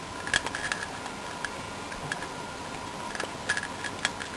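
Small, irregular ticks and clicks from a Fortress combination lock's dial being turned by hand while the shackle is pulled up. The clicks come unevenly, in small clusters about half a second in, around three and a half seconds in, and near the end.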